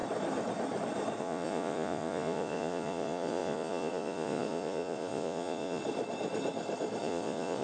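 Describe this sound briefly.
Old washing machine commutator (series) motor running on 48 V DC, its rubber-collared shaft driving a washing machine drum by the rim. A steady, even whirring rumble with a faint high whine.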